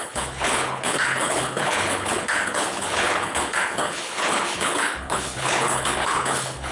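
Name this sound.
table tennis ball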